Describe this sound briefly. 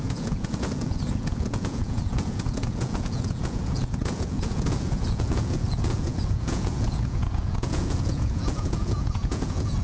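Star mine aerial fireworks: many shells bursting in a rapid, continuous barrage, the booms overlapping with no gaps.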